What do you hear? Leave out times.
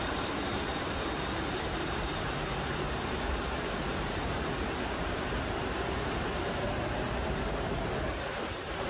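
Torrential rain pouring down with water gushing in a dense, steady rush.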